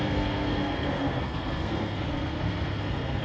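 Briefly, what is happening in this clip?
Honda CB223S's air-cooled single-cylinder four-stroke engine running while the bike is ridden, its note rising and falling as the throttle and speed change.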